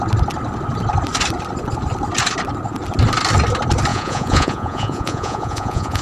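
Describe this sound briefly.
Doms coloured pencil scratching on drawing paper in short strokes.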